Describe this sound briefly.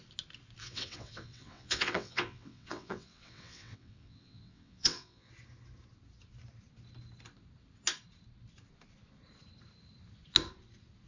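Scattered small metallic clicks and clinks of a screwdriver and small engine parts being handled, a few of them sharp and loud.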